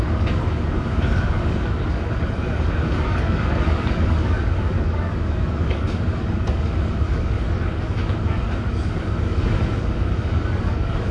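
Leyland Atlantean double-decker bus under way, heard from inside: its rear-mounted Leyland O.680 six-cylinder diesel runs as a steady low drone. Light clicks and rattles come through here and there.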